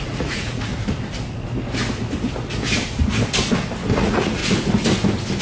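Judogi cloth slapping and snapping in quick, irregular strikes as two judoka grip fight, hands slapping grips away and yanking lapels and sleeves, with bare feet scuffing on the judo mat.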